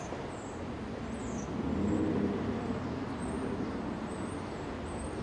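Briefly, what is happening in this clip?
Town street ambience.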